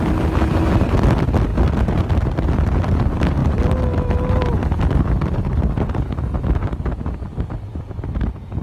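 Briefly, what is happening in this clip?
Motorcycle being ridden at speed, with heavy wind noise on the microphone over the engine.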